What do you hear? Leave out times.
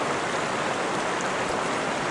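Steady, unbroken rushing water noise, like a stream or light rain, at an even level throughout.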